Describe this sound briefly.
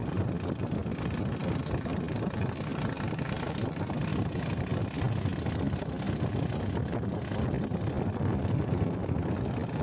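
Motorcycle engine running steadily while riding, mixed with heavy wind and road rush on the microphone.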